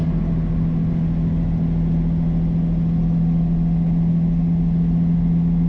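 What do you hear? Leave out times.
Semi-truck's diesel engine and road noise: a steady low drone holding one pitch, as at a constant cruising engine speed.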